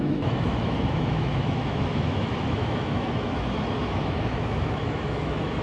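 LRT Jabodebek light-rail train at a station platform: a steady rumble and rushing noise that comes in about half a second in and holds level.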